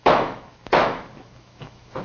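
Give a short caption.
A fight in a small room: five loud, sudden thuds and bangs in quick succession as bodies and furniture are struck during the struggle.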